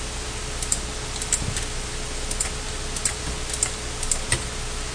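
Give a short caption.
Computer keyboard keys and mouse buttons clicking irregularly, a few clicks at a time with short pauses, over a faint steady hum.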